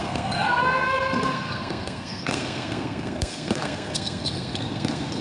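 Sharp knocks and clacks of sticks and ball on a ball hockey rink, several scattered hits, the loudest crack about three seconds in. A player's shout rises over the play near the start.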